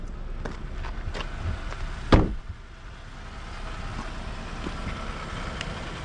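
A car door shut with one loud thump about two seconds in, over a low steady rumble.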